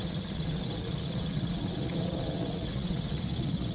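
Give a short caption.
A steady, high-pitched chorus of insects.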